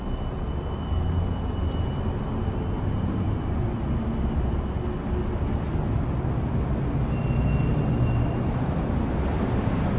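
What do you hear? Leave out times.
Street traffic on a busy avenue.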